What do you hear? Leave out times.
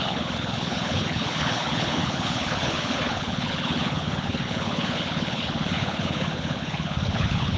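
Small waves washing onto a sandy beach, with wind rumbling on the microphone.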